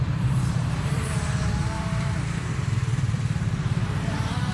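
Motorcycle with a single-cylinder engine (TVS Apache RR 310) running as it rolls slowly, under a steady heavy low rumble.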